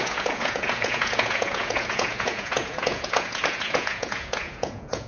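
Scattered applause from a small crowd of tennis spectators, many individual hand claps that thin out and fade away over a few seconds.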